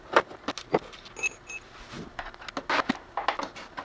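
Screwdriver and hands working on the plastic casing of a laser printer during disassembly: a run of irregular clicks and small knocks, with two brief high tones about one and a half seconds in.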